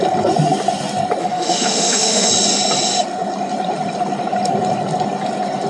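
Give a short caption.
Scuba diver breathing through a regulator underwater.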